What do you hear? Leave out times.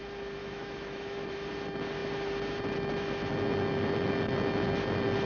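Jet cockpit noise in low-level flight: a rushing hiss that grows steadily louder, with a steady mid-pitched electrical hum running under it.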